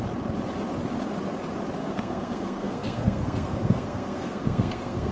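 A hand sloshing and swishing through a milk-powder-and-water mixture in a large aluminium pot, a steady low churning with scattered small splashes.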